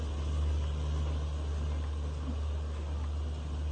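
Steady low engine hum from the Tejas Express train standing at the platform, whose luggage-brake and generator car runs its diesel generators, over a general platform noise haze.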